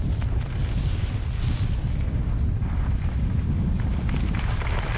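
Wind buffeting the camera microphone while skiing fast down a groomed run, with the skis hissing over the snow. Near the end a louder, rougher scrape comes as the skis turn and slow.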